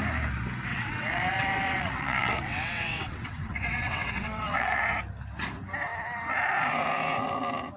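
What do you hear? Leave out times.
A flock of Sardi sheep bleating, with many short calls throughout, some of them overlapping.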